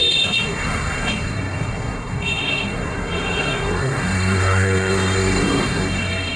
Hongkou District, Shanghai - walking in the Street
Walking along the street, The crowd and the sound of the store, Traffic Sound, Zoom H6+ Soundman OKM II
23 November, 12:16